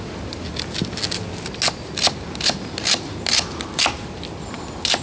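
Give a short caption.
An onion being cut with a knife.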